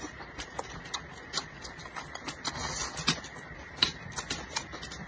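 Close-up eating sounds: chopsticks clicking irregularly against a ceramic bowl as food is shovelled into the mouth, with chewing and smacking in between.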